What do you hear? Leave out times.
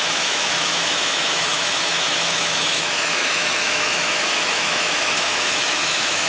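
Angle grinder spinning up and grinding steadily on a big-block Chevy roller camshaft lobe, cleaning up the rolled-over edge before it is TIG welded.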